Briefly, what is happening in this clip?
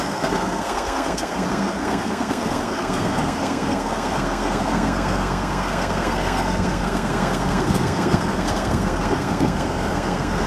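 Heavy rain falling on a car's windshield and roof, heard from inside the cabin as a loud, steady hiss, over the low hum of the car driving on the flooded road.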